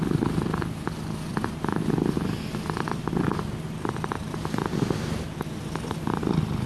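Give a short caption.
Domestic cat purring close up, a continuous low purr rising and falling in a steady rhythm.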